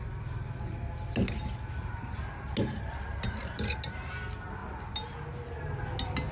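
Metal spoon clinking against a clear glass bowl while cutting and stirring pickled eggs in chili sauce: two sharp clinks about a second and a half apart, then several lighter taps.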